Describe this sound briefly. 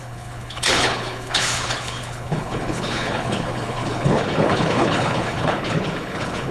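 Steel pen gates and panels clanging and rattling.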